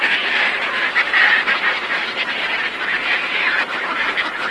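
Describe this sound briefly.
Herring gull colony calling, many birds crying over one another in a dense, continuous din.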